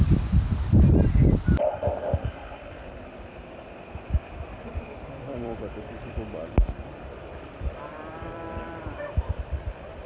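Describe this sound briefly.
Outdoor ambience with low rumbling wind on the microphone and scattered handling knocks.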